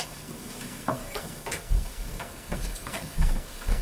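Scattered light clicks and knocks with a few low thumps: an acoustic guitar being set down and a person moving up close to the camera, with handling noise.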